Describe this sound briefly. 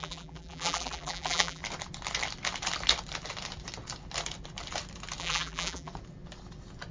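Foil trading-card pack wrapper handled and torn open by hand: irregular bursts of crinkling and crackling.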